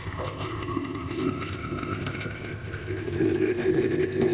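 Pulpy ginger shot juice poured in a steady stream from a glass jug into a tall glass carafe, the pitch rising slowly as the carafe fills. The pour stops just before the end.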